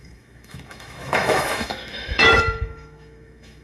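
Rustling as computer hardware is handled, then a sharp metallic clink that rings on briefly, a metal part knocked as the power supply is taken out.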